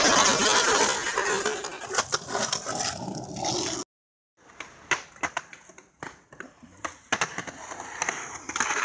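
Skateboard wheels rolling on concrete, rough and loud. The sound cuts out for about half a second partway through, then comes back quieter, broken by many sharp clacks of the board and trucks.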